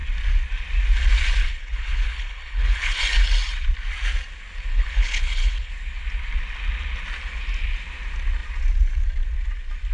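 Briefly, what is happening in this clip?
Skis sliding over packed snow, a steady scraping hiss that swells several times, under heavy wind rumble on a GoPro's microphone while skiing downhill.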